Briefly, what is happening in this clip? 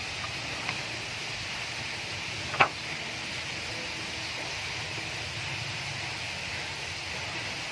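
Steady background hiss.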